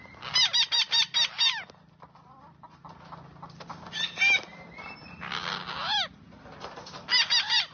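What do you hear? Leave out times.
Red-breasted parakeet calling.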